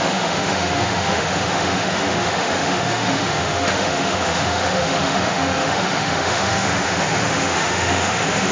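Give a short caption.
Stovetop cooking in a nonstick frying pan: a steady hum and hiss while a potato mixture is stirred with a spatula.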